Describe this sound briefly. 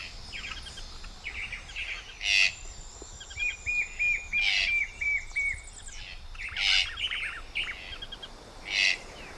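Chorus of tropical forest birds: many overlapping chirps and short calls.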